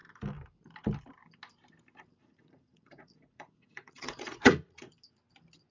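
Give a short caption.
A cat rattling and clicking a metal lever door handle fitted with a plastic guard, knocking it against the door in irregular bursts.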